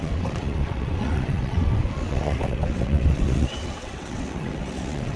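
Wind buffeting a handheld phone's microphone, a steady low rumble, over the noise of city street traffic.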